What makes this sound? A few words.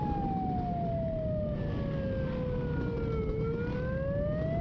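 siren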